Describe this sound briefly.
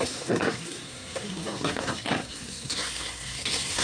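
Garlic, onion and tomato sizzling in hot cooking oil in a wok, with a metal spoon clicking and scraping against the pan at irregular moments as they are stirred.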